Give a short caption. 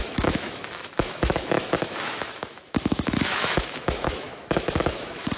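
Consumer firework cakes firing from the ground in a rapid, dense barrage of launch thumps, bangs and crackle.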